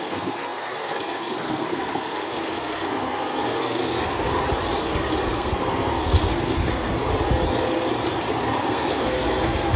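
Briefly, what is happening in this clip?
Large-scale model freight cars rolling past at rail level: a steady rumble and clatter of metal wheels on the track.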